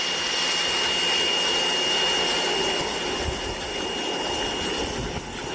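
WAP Ousada Plus 2200 electric pressure washer running with the trigger held: a steady high motor whine over the hiss of the jet spraying into a plastic cup.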